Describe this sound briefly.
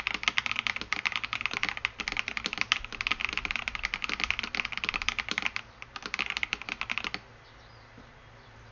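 Custom Ikki68 Aurora R2 mechanical keyboard with lubed Green Jacket tactile switches, an aluminum plate and PBT keycaps, typed on continuously at a steady pace.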